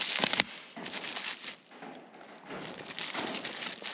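Clear plastic bag crinkling and crackling as a rifle scope ring is unwrapped from it, with the sharpest crackles about half a second in.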